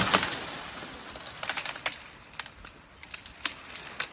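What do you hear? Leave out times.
Tree trunk and branches cracking and splintering as an elephant pushes the tree over.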